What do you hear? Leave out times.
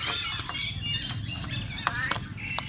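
A mixed chorus of small birds chirping and trilling, with many short calls overlapping throughout.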